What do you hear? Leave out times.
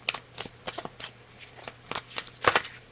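Deck of oracle cards being shuffled by hand: a long run of irregular card-on-card flicks and snaps.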